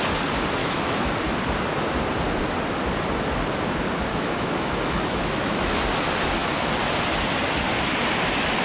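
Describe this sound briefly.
Small surf breaking and washing up a sandy beach in a steady rush of noise, with wind rumbling on the microphone.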